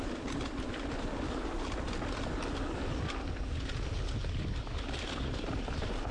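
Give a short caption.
Mountain bike riding down a dirt forest trail, heard close up: wind rumbling on the microphone and tyres rolling over the dirt, with many short clicks and rattles from the bike over bumps.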